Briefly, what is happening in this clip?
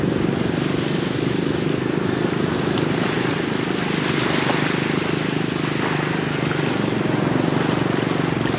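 An engine drones steadily at a distance, a low even hum that hardly changes.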